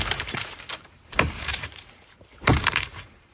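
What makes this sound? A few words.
chopping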